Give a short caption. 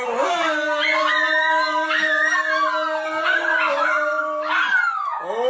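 Long, drawn-out howling.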